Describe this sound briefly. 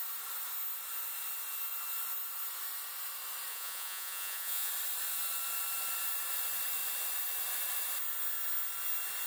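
TOCMOC T185 cordless stick vacuum running with its motorised carpet brush head: a steady high-pitched motor whine over a rush of airflow as the head is pushed across carpet.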